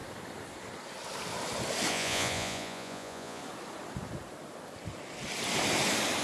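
Small waves breaking and washing up a sandy beach: the surf hiss swells twice, about one and a half seconds in and again near the end. Low buffeting of wind on the microphone runs underneath.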